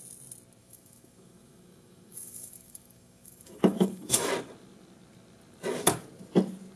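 Handling noise of a small brushless drone motor and a soldering iron on a workbench: two faint short high hisses, then a cluster of sharp knocks and clatter about three and a half seconds in and again about five and a half seconds in as the motor is put down and picked up.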